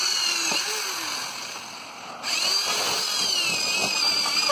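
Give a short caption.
Electric drill boring down through a wooden pallet into a car's roof cross members, in three runs. The motor's whine dips and rises in pitch as the bit loads up.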